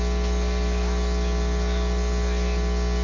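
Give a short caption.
Steady low electrical hum, like mains hum, with a layer of fainter steady buzzing tones above it and no change or events.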